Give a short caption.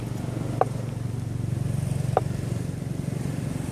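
Steady low rumble of a distant engine, with four sharp clicks spread through it.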